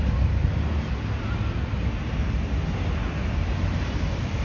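Outdoor street ambience: a steady low rumble of distant traffic.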